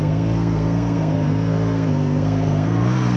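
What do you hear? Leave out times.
Side-by-side UTV engine running and being revved.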